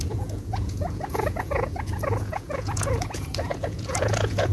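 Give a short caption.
Francolins pecking and scratching at food on a gravel-topped feeder: an irregular, steady patter of small taps and clicks, over a steady low hum.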